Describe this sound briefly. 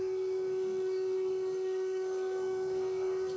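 Spindle of a 5-axis CNC wood carving machine running with a steady high whine as its bit carves a wooden furniture leg. The sound drops briefly.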